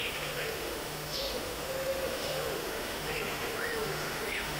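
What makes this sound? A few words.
birds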